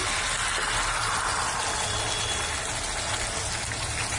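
Chicken sizzling in spice masala in a kadai, a steady frying hiss, as the chicken gives off its water during the kosha dry-frying stage.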